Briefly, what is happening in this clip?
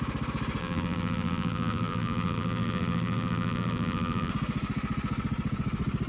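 Predator 459 single-cylinder engine on a go-kart buggy runs briefly and stops.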